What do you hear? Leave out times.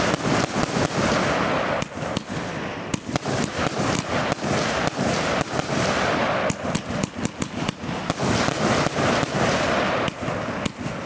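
Heron Professional Powerbox 1 compound firework battery firing: a rapid, near-continuous string of launch thumps and bursting shells.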